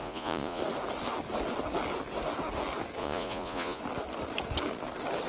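A horse's hoofbeats, irregular dull thuds on the ground, under a steady rushing noise.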